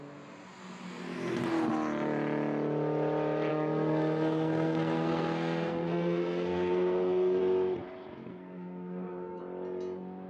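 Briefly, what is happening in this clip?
Porsche 944 Turbo Cup race car's turbocharged 2.5-litre four-cylinder engine accelerating hard up the hill, engine note rising.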